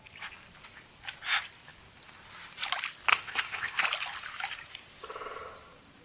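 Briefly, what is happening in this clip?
Eurasian otter feeding in shallow water.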